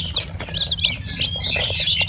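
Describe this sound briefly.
A brood of young chicken chicks peeping continuously, many high-pitched cheeps overlapping.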